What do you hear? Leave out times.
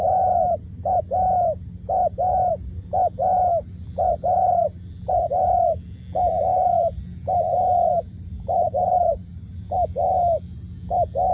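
Spotted dove cooing.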